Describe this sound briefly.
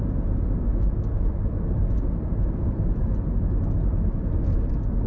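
A car driving on a road, heard from a dash cam inside it: a steady low rumble of road and engine noise, with a few faint clicks.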